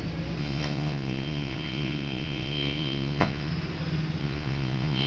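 Steady low mechanical hum, with a single sharp tap about three seconds in.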